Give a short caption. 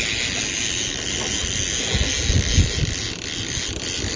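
Spinning reel's drag buzzing continuously as a hooked fish strips line off it.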